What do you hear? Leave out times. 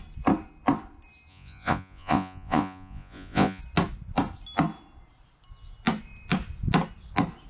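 Hammer driving nails into the wooden boards of a beehive box.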